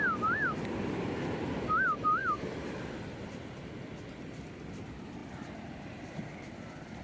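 Rough sea surf washing on the beach, with wind buffeting the microphone. Five short rising-and-falling whistled notes sound over it: three at the start and two more about one and a half seconds in.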